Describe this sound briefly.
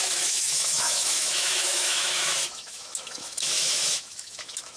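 Water spraying from a garden-hose spray nozzle into a drum chicken plucker.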